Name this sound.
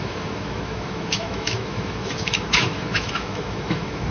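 baking tray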